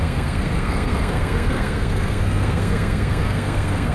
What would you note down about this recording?
In front of the hostel, Traffic Sound, Sound near the traditional markets